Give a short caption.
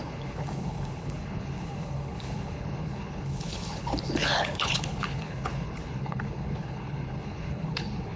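Soft squelching, biting and chewing mouth sounds as a plastic-wrap pouch of orange juice bursts in the mouth, over a steady low hum.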